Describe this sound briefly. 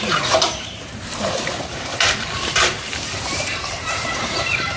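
Chickens clucking now and then.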